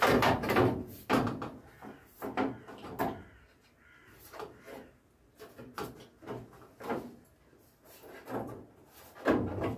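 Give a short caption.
A bubble-arch panel being hand-bent and pressed against a Mk1 Ford Escort's rear wheel arch: irregular scraping, rubbing and knocking of the panel on the bodywork. It comes in bursts with short pauses.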